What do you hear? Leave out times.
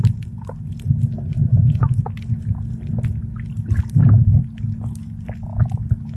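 Muffled underwater sound as picked up by a camera under the surface.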